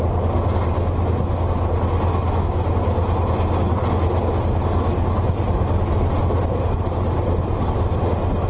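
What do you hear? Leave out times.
Steady running noise of a moving train, a deep rumble with wheel and rail noise, heard from the front of a locomotive coupled behind the tender of NZR Ab class steam locomotive 608.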